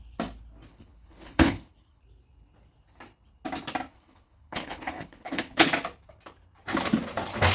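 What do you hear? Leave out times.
Irregular clicks, taps and clatter of plastic and metal photocopier parts being handled and taken apart with hand tools, with a denser run of rattling late on, over a low background rumble.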